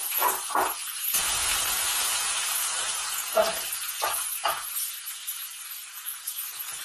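Okonomiyaki frying on an electric hot plate with a faint steady sizzle. The spatulas working the pancakes against the plate make a few short sounds in the first half.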